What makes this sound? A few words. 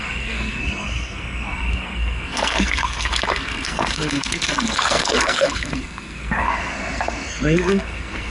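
fish splashing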